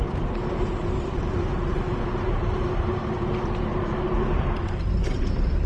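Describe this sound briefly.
Steady rush of wind and tyre noise on a GoPro carried on a moving bicycle, with a constant low hum.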